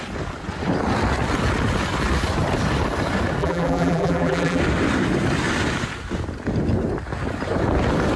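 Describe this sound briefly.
Skis hissing and scraping over packed snow while wind rushes over the microphone during a downhill run.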